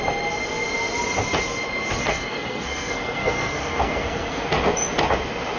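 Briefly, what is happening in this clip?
Alpico Kotsu 20100-series electric train pulling away.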